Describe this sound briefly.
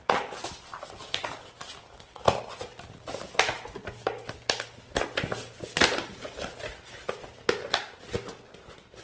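Sheets of stiff paper being folded, gathered and pinned by hand.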